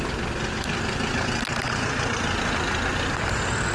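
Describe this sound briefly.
Steady road traffic noise from passing cars and pickup trucks.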